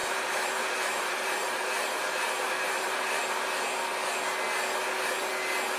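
Electric heat gun blowing hot air steadily over a filled chocolate mould to warm its surface, a constant rushing with a faint steady hum from the fan motor.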